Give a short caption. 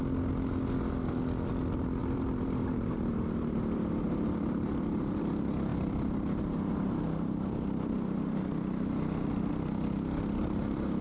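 A racing kart's single-cylinder engine, heard onboard, running hard at steady high revs.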